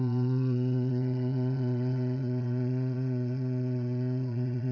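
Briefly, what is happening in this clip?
A man's voice toning one long, steady low note, its vowel colour shifting slightly. It is sung as a healing tone sent to a sick man.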